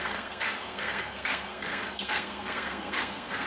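Stand mixer running its power-hub sifter attachment: a steady motor hum and hiss, with a sharp click from the sifter mechanism a little more often than once a second as flour and cocoa are sifted into the bowl.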